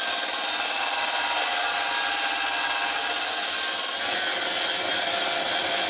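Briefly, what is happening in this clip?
Bench belt sander running steadily while a steel knife blade is held against the abrasive belt to grind its bevel, a constant high hiss.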